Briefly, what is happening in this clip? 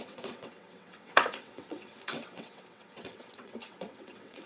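Eating noises from chicken wings eaten by hand: chewing and mouth smacks with scattered clicks and taps on a plate.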